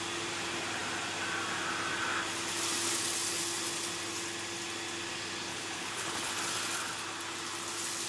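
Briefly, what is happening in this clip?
1987 Hoover Sensotronic S3360 cylinder vacuum cleaner running with a steady motor whine and rush of suction air.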